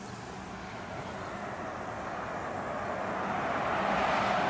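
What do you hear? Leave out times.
A car passing by on the street.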